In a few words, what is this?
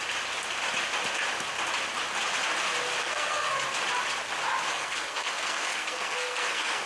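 rain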